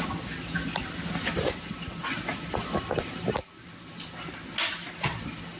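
Cardboard box rustling and knocking against a tabletop as a cat pushes its head down into it, with a run of sharp irregular clicks and taps over a low hum.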